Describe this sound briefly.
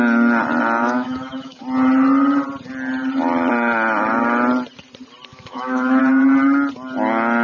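Several large frogs calling in a pond at night.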